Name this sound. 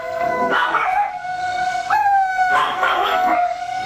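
dog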